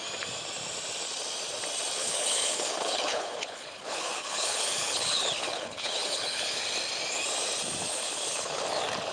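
Electric radio-controlled car's motor whining, with its tyres hissing and crunching over gravel; the whine rises and falls with the throttle.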